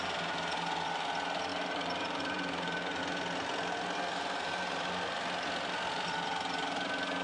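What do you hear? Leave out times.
Column of M109 tracked self-propelled howitzers driving past close by: loud, continuous clatter of steel tracks over the road with the diesel engines running under it, and a thin high whine wavering above.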